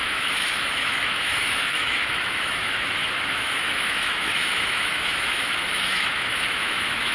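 Steady, even hiss, with faint rustling as fingers work leave-in conditioner through hair.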